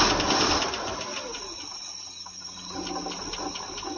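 1963 International C120's 266 V8 sputtering on gasoline poured straight into its carburetor. A loud, rough rush falls away within the first second, leaving quieter, uneven running with a light regular ticking. The engine runs only while it is fed fuel by hand.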